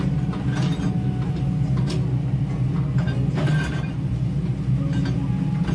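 A tracked hydraulic excavator's diesel engine runs loud and steady as the machine works its bucket through earth and gravel. Several metallic clinks and clanks from the bucket and stones ring out over the engine.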